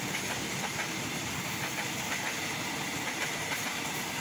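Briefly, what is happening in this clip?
KfW i9000 electric multiple unit (KRL commuter train) passing on the track, its wheels running on the rails.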